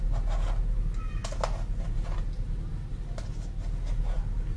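Thick tamarind pulp being pressed and scraped against a steel wire-mesh strainer: faint, irregular scratching strokes over a steady low hum.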